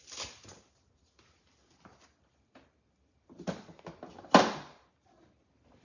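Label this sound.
handling noise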